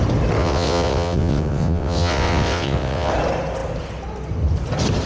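Inline skates rolling over a wooden skatepark ramp with a continuous rumble, broken by several sharp knocks and thuds of the skates hitting the surface and ledge during a grind attempt.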